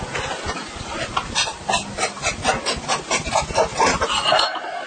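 Plastic ceiling rose cover of a pendant light being turned on its thread by hand, giving a run of irregular rasping clicks that stops abruptly near the end.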